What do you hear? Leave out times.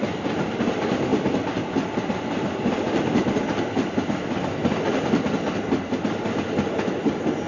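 JR West 281 series limited-express electric multiple unit, nine cars, pulling away from the station and running past, its wheels clacking over the rail joints. The noise builds gradually as the train goes by.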